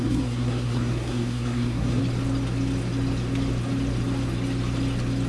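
Aquarium pump and filter running with a steady low electric hum, water pouring and trickling through the tank.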